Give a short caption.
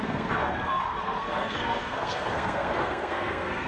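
AH-64D Apache attack helicopter flying a display, its rotor and twin turboshaft engines running loudly and steadily. The engine note slides down and back up in pitch as the helicopter passes and turns.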